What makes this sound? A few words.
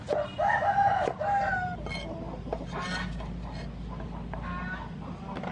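rooster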